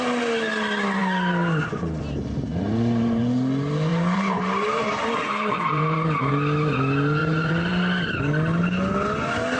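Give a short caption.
A car drifting: its engine revs rise and fall again and again over the hiss and squeal of sliding, spinning tyres.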